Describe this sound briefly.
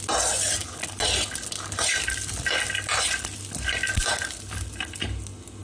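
A steel spoon stirs raw peanuts around a pan with a little ghee on low heat.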